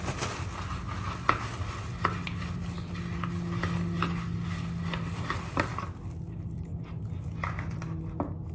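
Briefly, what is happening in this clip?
A utensil tapping and scraping against a plastic mixing bowl as a bleaching mixture is stirred, in irregular clicks.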